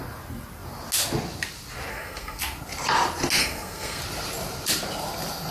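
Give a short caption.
A handful of sharp clicks and taps, about five spread through, over faint room tone.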